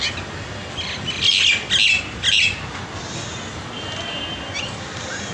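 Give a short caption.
Common myna calling: harsh, sharp squawks.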